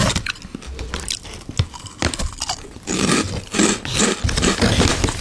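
Close-miked chewing and mouth sounds at high microphone gain: a run of small wet clicks and crunches at the start, a sparser stretch with a few single clicks, then chewing again over the last few seconds.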